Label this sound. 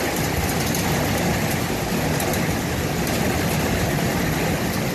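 rain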